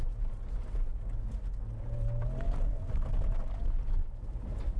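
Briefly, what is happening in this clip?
A pickup truck's engine rumbling loudly, heard from inside the cab while driving hard off-road. Brief shouts from the occupants come a few times.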